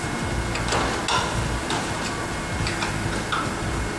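A few light, scattered metallic clicks, the sharpest just over a second in, from an Allen key and gloved hand on the steel bottom tooling of a press brake as its clamping screws are nipped up lightly.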